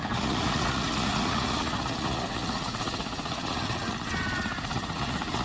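Mil Mi-8-family transport helicopter running on the ground with its twin turboshaft engines and rotors turning: a steady, loud engine noise with a rapid rotor beat.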